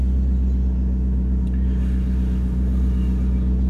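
Maserati Quattroporte's 4.2 V8 idling steadily, heard from inside the cabin as a low, even hum. The owner says the engine is still not running right, which is why its emissions are out.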